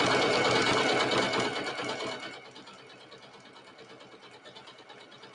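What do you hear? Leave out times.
Domestic sewing machine stitching through pieces of leather.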